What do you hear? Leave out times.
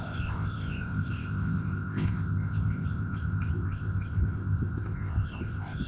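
Birds chirping and singing over a steady high hum and a constant low rumble.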